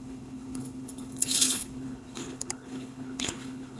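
Crisp caramel corn crunching: a loud crackling burst about one and a half seconds in, then a few sharper crackles, over a steady low hum.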